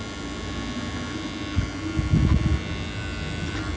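Transformer soldering gun buzzing steadily with mains hum while it is held on a drill circuit board's solder joints, with a few soft knocks and a sharp click near the end.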